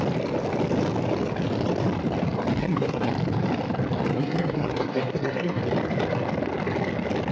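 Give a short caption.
2017 Triumph Bonneville T100's 900 cc parallel-twin engine running steadily on the move.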